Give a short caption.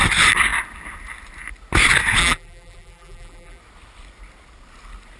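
Splashing and sloshing in shallow lake water as a retriever wades back with a shot Canada goose.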